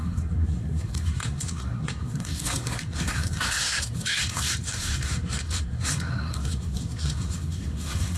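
Paper candy-bar wrapper being slid over a Hershey's bar and handled: crinkling, scraping and rustling with small clicks, loudest about three and a half seconds in.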